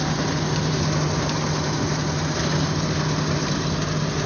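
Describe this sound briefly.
Tractor engine and a one-row pull-type corn picker running steadily through standing corn, a constant low hum with steady machine tones, heard from a vehicle cab driving alongside.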